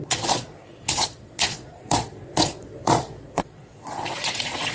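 Stone pestle pounding green chillies and rock salt in a stone mortar: seven knocks about half a second apart, then a softer grinding scrape of stone on stone near the end.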